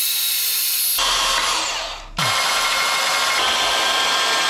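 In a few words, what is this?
band saw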